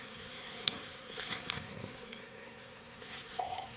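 Flies buzzing around an animal carcass, a steady faint hum. A few sharp clicks break in, the loudest about a second in.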